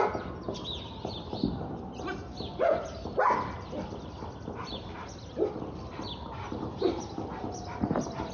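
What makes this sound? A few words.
dog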